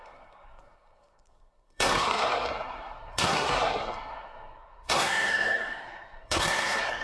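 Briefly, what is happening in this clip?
Springfield Armory SA-35 9mm pistol fired in an unhurried string.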